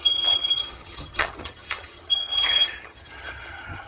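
Metro Patriot mobility scooter's reversing beeper sounding: a short, high, steady beep about every two seconds, three in all, with a couple of knocks and low thuds from the scooter moving.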